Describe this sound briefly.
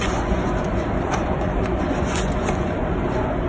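Hands handling a felt keyboard sleeve with a keyboard inside.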